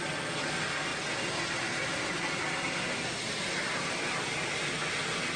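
Loud, steady hiss of static noise, spread evenly across all pitches and brightest in the treble.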